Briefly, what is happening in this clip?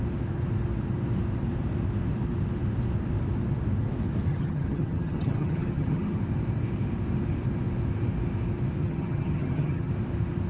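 Steady rumble and running noise inside an N700-series Shinkansen passenger car travelling at speed.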